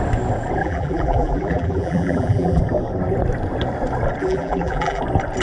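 Underwater recording of scuba divers changing sidemount cylinders: a steady rumble of regulator breathing and exhaled bubbles, with small clicks and knocks of clips and gear that grow thicker about four and a half seconds in.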